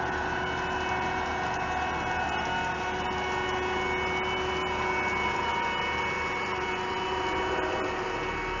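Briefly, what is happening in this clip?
Caterpillar AP655 asphalt paver running steadily.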